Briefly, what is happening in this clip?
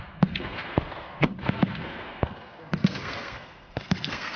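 Gunfire on a busy outdoor shooting range.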